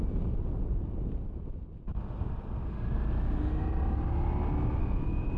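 Ducati Multistrada V4S's V4 engine and wind rush at road speed, heard from the bike itself. The sound dips briefly and cuts back in sharply a little over one and a half seconds in. In the second half a faint engine whine climbs slowly as the bike accelerates.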